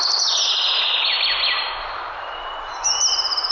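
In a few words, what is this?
birds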